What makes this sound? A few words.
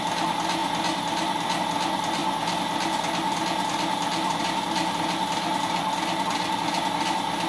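CNC lathe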